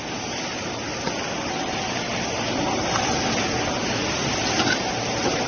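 Steady running noise of a vertical injection moulding machine: an even hum-and-hiss with a faint steady whine, and a few light clicks as USB cables are laid into the mould.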